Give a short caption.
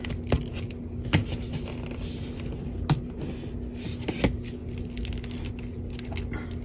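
Hands handling and posing a plastic S.H. Figuarts Thunder Gale action figure.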